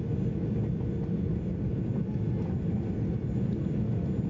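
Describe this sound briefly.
Cabin noise inside an Airbus A340-600 taxiing, its four Rolls-Royce Trent 500 engines running at low power: a steady rumble with a constant hum.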